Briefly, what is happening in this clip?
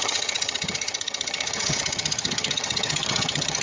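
Kart engines running.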